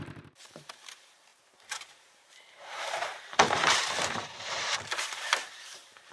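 Snowmobile engine running steadily, then switched off about half a second in. After it comes the handling of plastic water jugs on a sled's cargo box, with crunching steps in snow and scattered knocks; the loudest is a sharp knock about three and a half seconds in.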